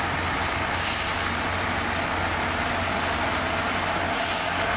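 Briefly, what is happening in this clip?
Heavy 12-wheel dump trucks' diesel engines running steadily while their tipper beds are raised to dump soil, with a bulldozer working nearby.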